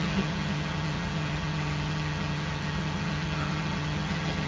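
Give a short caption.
Low, steady mains hum with a stack of evenly spaced overtones, unchanging throughout.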